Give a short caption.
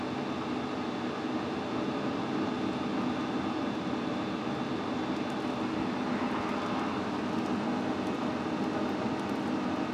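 Metal lathe running steadily while screw-cutting a 6 mm thread on a stud with a threading insert: an even machine hum with a few steady tones.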